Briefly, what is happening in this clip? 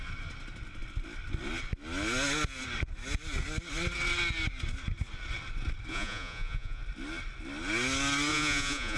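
Dirt bike engine revving hard, its pitch climbing and dropping again and again as the rider throttles on and off over a rough dirt track, with knocks and rattles from the bike over the bumps.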